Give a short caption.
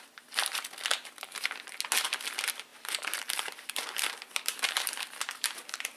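Clear plastic Ziploc bag crinkling in dense, irregular bursts as it is opened and the folded paper item inside is pulled out.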